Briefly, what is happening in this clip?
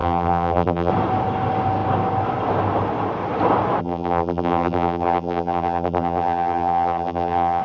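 Kobe Municipal Subway 6000 series train (Hitachi hybrid-SiC inverter) running between stations.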